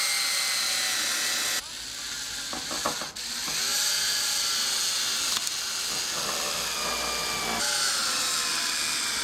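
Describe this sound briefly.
Cordless drill driving 1.5-inch wood screws through a steel hairpin-leg mounting plate into a wooden bench board. The motor whines in several runs with short breaks, its pitch sagging as each screw bites.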